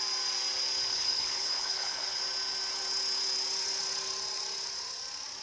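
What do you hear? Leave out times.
A 450-size electric RC helicopter flying.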